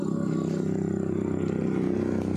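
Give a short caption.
A vehicle engine running steadily.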